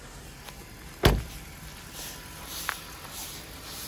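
A car door being shut: a single loud thump about a second in, over a steady low background rumble.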